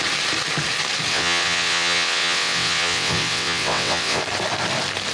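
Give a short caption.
Minced meat and onions sizzling steadily in a hot frying pan while a wooden spatula stirs and scrapes through them.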